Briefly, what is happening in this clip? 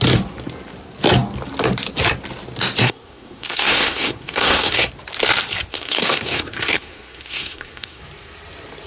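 Slime being poked, pressed and squeezed by hand.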